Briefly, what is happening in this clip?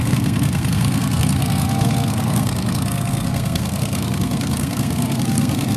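Sand dragsters' V8 engines running, low-pitched at idle.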